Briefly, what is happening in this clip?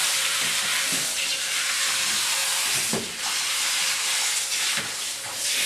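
Handheld shower head spraying water through a wet dog's long coat, a steady hiss as the conditioner is rinsed out.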